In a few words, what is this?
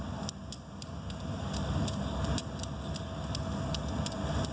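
diesel locomotive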